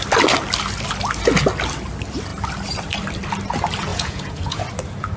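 Pool water splashing and lapping as a German shepherd puppy paddles, with a louder splash about half a second in, then fainter trickling.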